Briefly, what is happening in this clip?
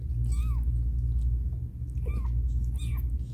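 Newborn kitten mewing.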